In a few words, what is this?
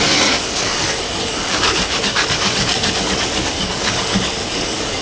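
rag scrubbing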